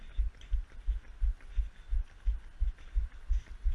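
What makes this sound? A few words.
footsteps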